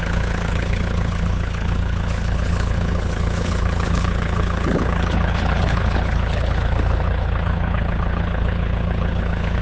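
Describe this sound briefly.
Tractor engine running steadily at a constant speed, with a few short sharp clatters from the bale-handling equipment.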